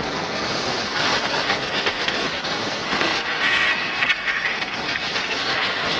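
Compressed-air blow gun hissing steadily as it blows the washed fuel-valve parts dry. The blast starts and stops abruptly, about six seconds long.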